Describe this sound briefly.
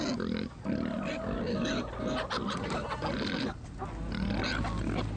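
Pigs grunting among a flock of hens.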